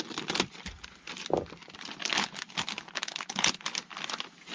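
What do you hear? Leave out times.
Clear plastic bag crinkling and rustling in irregular handfuls as it is slit open with a hobby knife and a foam wing panel is pulled out of it.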